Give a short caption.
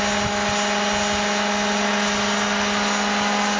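Radio-controlled scale helicopter in flight, its engine and rotors giving a steady droning whine.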